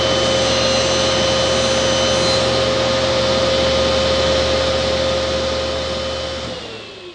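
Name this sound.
table saw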